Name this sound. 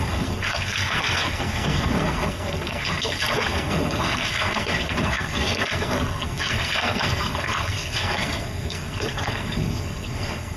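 wading water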